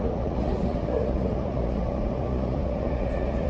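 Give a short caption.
Running noise heard inside a Tokyu 5050 series subway car in a tunnel: a steady, loud rumble of wheels on rail and the drive.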